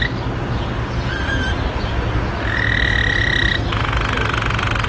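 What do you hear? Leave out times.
Waterslager (Malinois) canary singing: a long held whistle.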